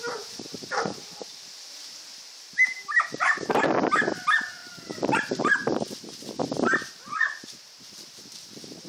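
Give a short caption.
Setter puppies yapping.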